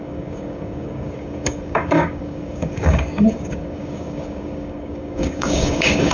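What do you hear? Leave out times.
Kitchen handling sounds.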